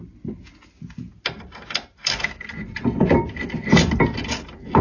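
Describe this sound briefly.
Metal clinks, knocks and handling noise as a Brembo caliper from a Hyundai Genesis Coupe is fitted over the brake rotor onto a Civic's steering knuckle.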